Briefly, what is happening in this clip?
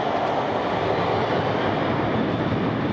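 Boeing 747-400 freighter's four jet engines running at low power as it taxis past.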